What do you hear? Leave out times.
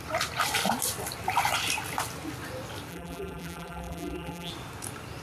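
Water splashing and dripping as young macaques play in a shallow pool.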